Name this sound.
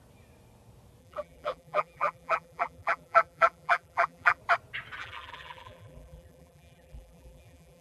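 turkey call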